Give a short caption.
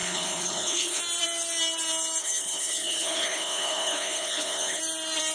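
Dremel rotary tool on a flex shaft running wide open, its bit grinding the port of a Husqvarna 372 XP chainsaw's aluminium cylinder: a steady high whine over a gritty grinding hiss.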